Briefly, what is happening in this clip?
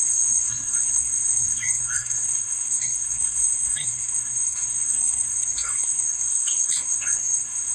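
Steady, high-pitched drone of insects in the surrounding forest, with scattered short bird chirps.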